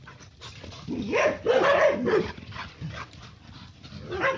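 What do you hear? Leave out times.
Akitas and Rottweilers barking at each other across a fence in loud, rapid volleys with short lulls between them: boisterous fence play rather than a fight, as the owner sees it.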